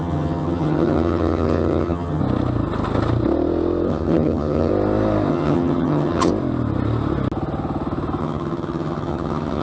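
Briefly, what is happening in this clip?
KTM 500 EXC enduro bike's single-cylinder four-stroke engine being ridden along tight dirt single track, its pitch rising and falling over and over as the throttle is opened and closed. Clatter and scraping come from the bike working over the rough ground.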